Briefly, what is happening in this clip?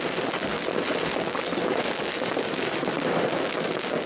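New Year's Eve fireworks and firecrackers going off all over a city: countless distant bangs and pops run together into a steady, unbroken crackling din.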